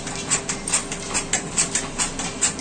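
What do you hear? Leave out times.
Raw potato rubbed back and forth over the steel grater blade of a plastic chips cutter, shredding it into fine strands.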